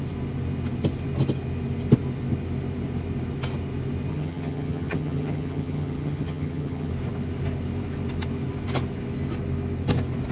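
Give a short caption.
A steady low motor hum, with scattered light clicks and knocks of kitchen utensils.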